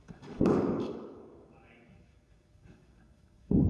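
Cricket bat striking a fed ball twice, about three seconds apart, each a sharp crack that echoes in a large indoor hall.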